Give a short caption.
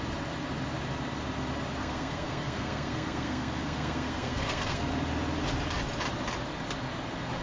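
Motorhome cab noise while driving on a motorway: steady engine and road rumble.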